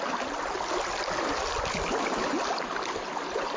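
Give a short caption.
Shallow, fast river riffle rushing steadily around the angler's legs.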